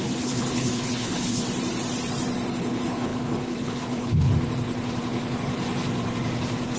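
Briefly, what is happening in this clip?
Air compressor running with a steady hum, while a paint spray gun hisses in short bursts.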